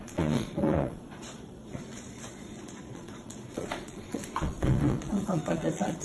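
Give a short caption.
Household clatter at a kitchen sink and counter.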